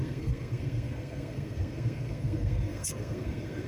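Low, steady rumble of road and engine noise inside a moving car's cabin, with one brief high squeak about three seconds in.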